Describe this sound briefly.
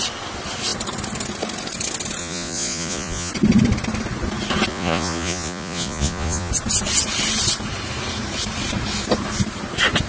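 Fine-tip felt pen scratching across paper in short, irregular strokes as lines and hatching are drawn.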